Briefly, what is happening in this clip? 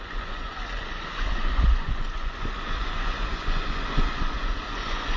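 Rushing, splashing whitewater around a stand-up paddleboard riding a broken wave into the shallows, with wind rumbling on the microphone. A few low thumps.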